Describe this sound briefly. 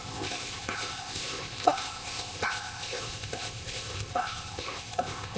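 Pounded spice paste hitting hot soybean oil in an aluminium pot.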